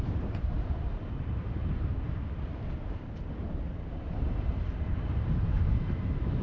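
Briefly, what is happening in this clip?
Wind buffeting the microphone of a pole-mounted camera on a parasail in flight.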